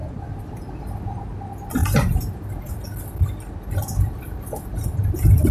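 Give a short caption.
Inside a truck cab at highway speed: a low engine and road rumble.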